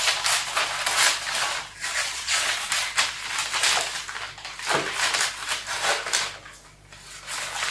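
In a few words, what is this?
newspaper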